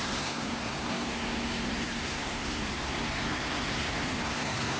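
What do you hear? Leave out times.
Heavy rain pouring onto a flooded street while vehicles drive through the standing water, tyres hissing and splashing.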